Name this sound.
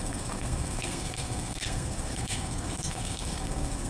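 plastic packaging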